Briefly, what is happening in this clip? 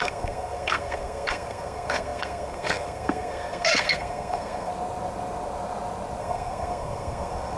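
Manual half-moon lawn edger cutting grass along a concrete edge.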